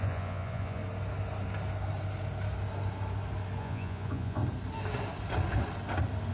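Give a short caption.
Hydraulic excavator's diesel engine running steadily under digging load.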